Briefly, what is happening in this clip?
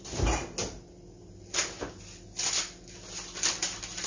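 Irregular knocks, clicks and rustles of things being handled and moved about, as a pouch of cacao powder is fetched.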